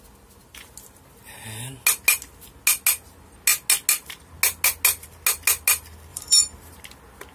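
Sharp metallic taps on an exhaust fan motor's metal housing as it is struck with a hand tool. There are about fourteen taps in quick groups of two or three.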